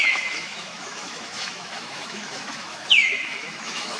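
Two loud, high-pitched animal calls about three seconds apart, each sweeping down in pitch and then holding briefly at the lower note.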